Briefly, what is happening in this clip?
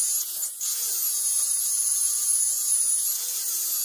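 Angle grinder cutting steel plate.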